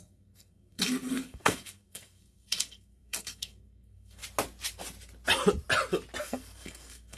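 A man coughing a few times, mixed with scattered short knocks and scrapes from work at an open toilet flange.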